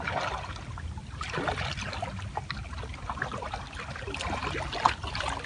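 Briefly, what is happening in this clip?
Kayak paddle strokes: the blades dipping into calm water.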